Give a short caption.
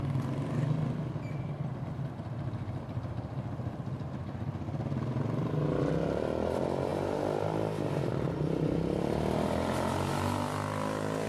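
Engine of a 250cc sport ATV running as it is ridden around, revving up and easing off.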